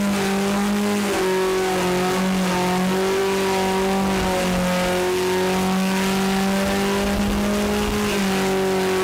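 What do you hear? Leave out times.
Loud four-cylinder engine of a 1990 Mazda Miata with a 1.8-litre engine swap, held at high revs during a long burnout.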